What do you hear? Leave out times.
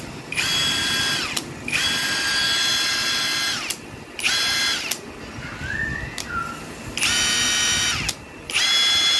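Ingco 20V brushless cordless impact wrench run free with no load in a series of trigger pulls.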